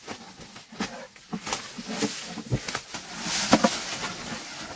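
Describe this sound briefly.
Leaves and branches rustling and swishing, with dry twigs crackling and snapping underfoot, as someone pushes through dense undergrowth on foot.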